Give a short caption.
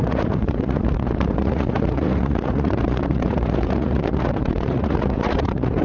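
Wind buffeting the microphone of a camera mounted on the outside of a moving car, a steady roar with frequent crackles, over the car's road noise.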